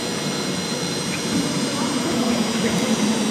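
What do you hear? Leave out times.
Indoor arena ambience: a steady electrical hum under the low murmur of a large seated crowd.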